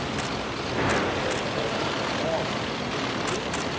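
Steady outdoor crowd hubbub with faint voices, dotted with a scattering of short, sharp clicks from photographers' camera shutters.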